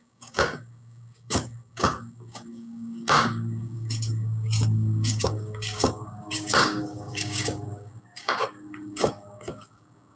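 Hand-held shredding peeler scraping strips off a young green papaya, in sharp, irregular strokes about once a second. A low hum runs underneath from about two and a half to seven and a half seconds in.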